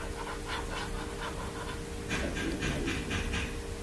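Stylus rubbed back and forth on a tablet screen while erasing handwriting, giving a run of short scratching strokes about three to four a second that grow louder in the second half.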